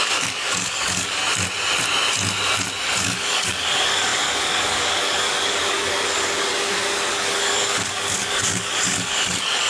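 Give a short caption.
Vacuum cleaner running steadily with its hose nozzle held against a cat's fur, a constant suction noise with a hum, broken by frequent short scuffs and knocks as the nozzle moves over the fur.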